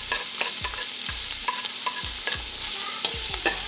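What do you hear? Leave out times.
Diced onion and garlic sizzling in a little oil in a stainless steel stockpot, with a wooden spatula scraping and knocking irregularly against the pot as it stirs them.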